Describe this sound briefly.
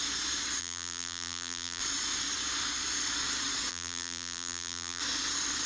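Abrasive media-blasting nozzle hissing steadily as it blasts the rusty steel floor of a van.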